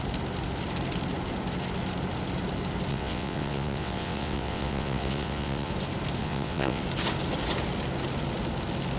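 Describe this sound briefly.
Steady engine and tyre noise heard inside a car's cabin while driving on a snowy, slushy road.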